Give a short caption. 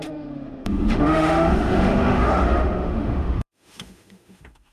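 Maserati GranTurismo MC's V8 revving as the car accelerates away, its pitch climbing and falling.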